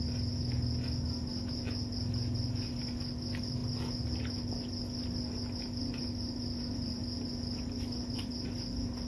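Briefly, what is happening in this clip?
Crickets trilling steadily at a high pitch, over a low steady hum. A few faint clicks of eating by hand from a plate come through.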